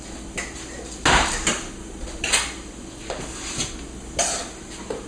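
A metal utensil knocking and scraping against a stainless-steel skillet while ground meat is served out of it: one sharp knock about a second in, then several lighter clinks.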